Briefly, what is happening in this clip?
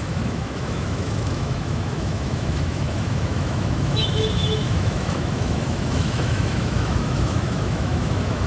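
Busy street traffic, cars and motorbikes passing, as a steady low rumble, with a couple of brief high tones.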